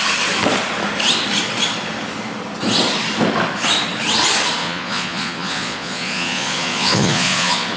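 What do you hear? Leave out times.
Radio-controlled monster truck running on a concrete floor: its electric motor whining up and down with the throttle, tyres squealing, and several sharp knocks as it lands and hits.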